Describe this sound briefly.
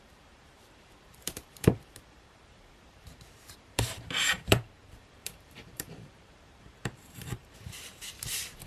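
Hands laying half-inch double-sided score tape on cardstock with a ruler.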